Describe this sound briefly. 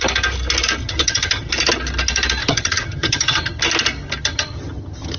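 Woven wire fence clinking and rattling as it is pulled and stretched, with scattered sharp metallic clicks.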